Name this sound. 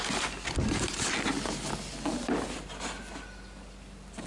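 handling noise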